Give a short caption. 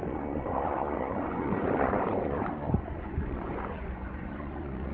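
Mi-8 twin-turboshaft transport helicopter flying in on its landing approach.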